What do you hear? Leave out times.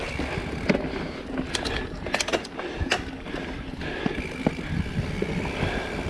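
Mountain bike riding over rough dirt singletrack: tyres on dirt and rattles and knocks from the bike over roots and stones.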